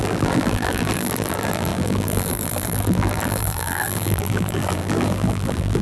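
Wind on the microphone and water slapping against a jet ski at sea, over a low steady hum, with a stretch of stronger wind gusting a little over one and a half seconds in.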